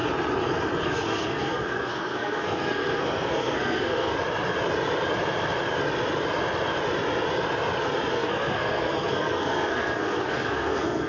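Hand-held gas torch burning with a steady rushing noise, its tone wavering slowly as the flame is swept over the steel pipe to preheat it.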